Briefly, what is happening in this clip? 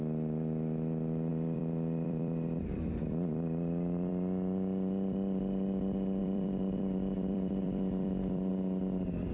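Motorcycle engine at low speed, its note rising gently in three stretches broken by short dips.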